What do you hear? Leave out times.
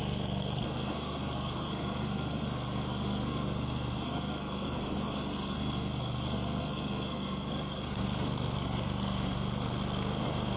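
Chain trencher's engine running steadily under load as its digging chain cuts a trench in sandy soil. The level and tone change abruptly several times.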